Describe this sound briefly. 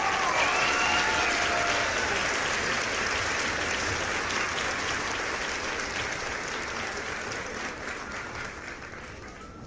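A crowd applauding.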